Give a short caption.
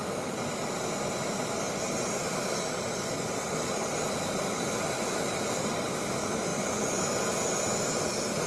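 MSR Pocket Rocket canister stove burning isobutane-propane gas with a steady roaring hiss under a stainless pot of water that is beginning to form small bubbles short of the boil. The roar grows slowly louder.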